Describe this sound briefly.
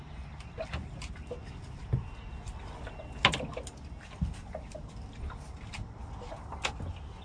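Steady low rumble with scattered sharp knocks and clicks as fishing rods, reels and pliers are handled on a small fiberglass skiff.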